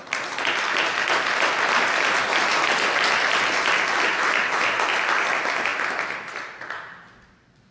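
A crowd applauding, a dense patter of many hands clapping that begins right away and dies out about six and a half seconds in.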